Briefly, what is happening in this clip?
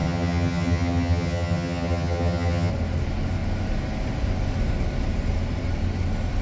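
Rock truck's diesel engine running under way, heard from inside the cab as a steady, heavy low rumble.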